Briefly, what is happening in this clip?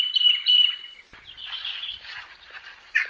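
Birds chirping and singing in phrases of quick repeated notes and trills, broken by short pauses.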